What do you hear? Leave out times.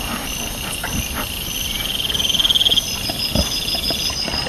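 Night insects chirping.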